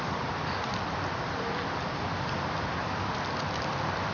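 Steady outdoor background noise, even and unchanging, with a few faint light ticks over it.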